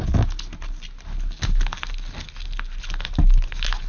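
Thin plastic shrink wrap on a vinyl LP sleeve being peeled back and crinkled by hand, in irregular crackles, with one dull thump against the cardboard jacket about three and a half seconds in.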